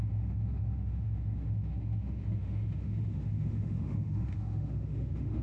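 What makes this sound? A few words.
car engine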